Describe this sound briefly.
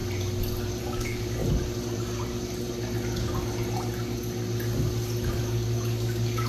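Saltwater aquarium running: water trickling and air bubbles rising in the tank over a steady low pump hum, with scattered small drips and splashes.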